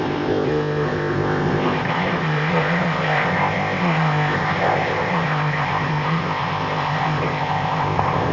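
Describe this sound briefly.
Mercury 25 jet outboard driving a tunnel-hull jet boat upstream, its engine pitch rising and dipping with the throttle.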